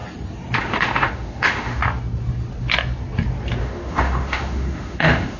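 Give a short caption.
Rolling pin rolling out a stuffed flatbread dough on a plastic sheet: irregular taps and knocks as the pin goes back and forth.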